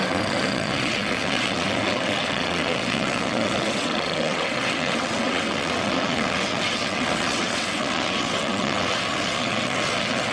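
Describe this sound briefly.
Agusta A109E Power twin-turbine helicopter running on the ground with its rotors turning.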